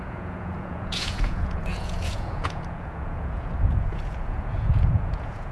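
Outdoor ambience: a low, uneven rumble with a few short rustles and clicks, the first about a second in.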